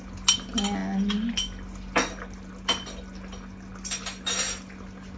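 About half a dozen light clinks and knocks of kitchen utensils against a glass jar and cookware while a sauce is being salted, over a steady low hum.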